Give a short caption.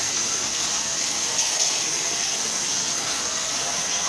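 Steady noise of pressure cooker production-line machinery running: a constant hiss over a low hum.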